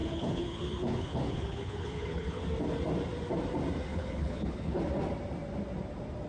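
Alstom Movia R151 metro train pulling out of the station. Its traction motor whine rises steadily in pitch as it gathers speed, and pairs of sharp clacks come about once a second as the wheels pass over a rail joint.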